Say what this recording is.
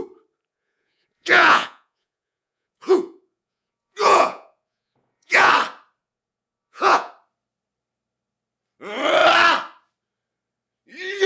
Sound effects > Human sounds and actions
Henchman #3 Fight Vocalizations
Send us what you use it in! We'd love to see your work. Check it out here!
fighting, punch, thug